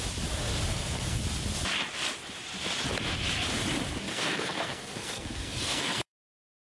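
Wind rushing over the microphone and the hiss of a snowboard sliding and carving through snow, coming in swells. The sound cuts off abruptly about five and a half seconds in and comes back with a sudden burst near the end.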